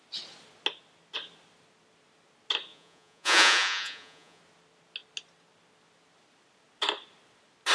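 Hammer striking a steel number punch to stamp identification numbers into connecting-rod big-end caps. Several light taps set the punch, and two hard blows about four and a half seconds apart each ring out with a short echo.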